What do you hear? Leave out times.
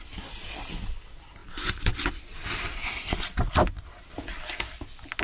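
Pages of a picture book being handled and turned: paper rustling with a few sharp taps.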